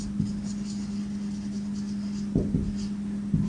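Marker pen writing on a whiteboard: faint, short scratchy strokes as a word is written, over a steady low hum.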